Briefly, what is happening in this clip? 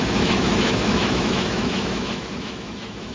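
Offset printing press running.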